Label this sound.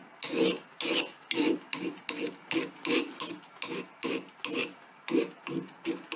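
file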